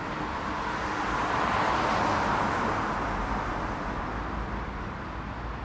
Lemsdorfer Weg, Magdeburg, Germany - Traffic in highway underpass
Recorded with a Tascam DR-07, cold weather, rush hour traffic.
Sachsen-Anhalt, Deutschland, 3 December, 15:30